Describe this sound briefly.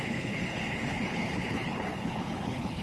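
Passenger train hauled by a diesel locomotive approaching and passing close by.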